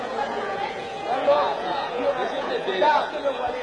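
Indistinct chatter: several people talking over one another, with no instrument playing.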